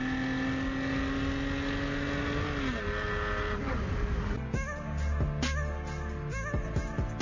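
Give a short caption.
Turbocharged four-cylinder engine of a 2018 Hyundai Elantra Sport accelerating hard, heard from inside the cabin. Its pitch climbs steadily and drops back at each upshift, several times over.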